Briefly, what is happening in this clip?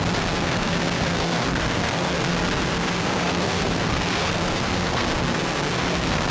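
Vehicle engine running at a steady speed under heavy wind and road noise on the microphone. The sound is very loud and distorted, with an unchanging low hum.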